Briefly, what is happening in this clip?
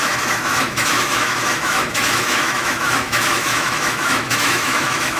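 GE GTD42GASJ2WW clothes dryer running with a grinding noise.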